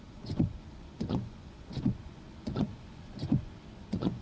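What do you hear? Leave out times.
Car windshield wipers sweeping across a rain-wet windshield, heard from inside the car.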